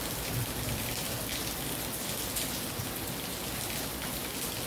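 Steady rain falling on the trees and broad leaves of a garden, an even hiss with faint scattered drop ticks.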